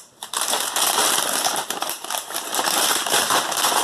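Plastic cookie bag crinkling and rustling as it is handled and turned over, starting about half a second in after a brief silence.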